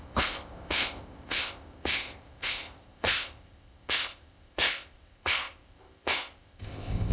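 A tennis racket smashed repeatedly against a concrete driveway: about eleven sharp cracks, roughly two a second, each with a short ringing tail. Near the end the smashing stops and a low rumbling noise takes over.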